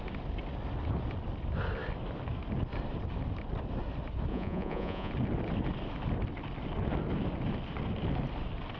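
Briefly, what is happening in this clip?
Wind buffeting the microphone of a camera on a mountain bike riding fast down dirt singletrack, over a constant low rumble and rattle of the tyres and bike on loose dirt and rocks.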